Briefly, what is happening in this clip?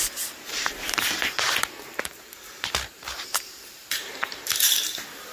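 Small objects being handled and rummaged through.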